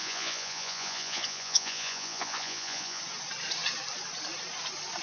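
Steady outdoor background hiss with a thin, even high tone over it and a few faint scattered clicks.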